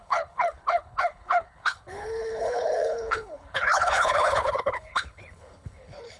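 Turkeys gobbling: a fast run of short calls, then a longer drawn-out call. About three and a half seconds in comes a loud, harsh burst of sound.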